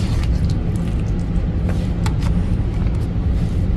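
Metal spoon stirring wet cornbread dressing in a bowl: soft squishing with a few light clicks of the spoon against the bowl, over a steady low hum.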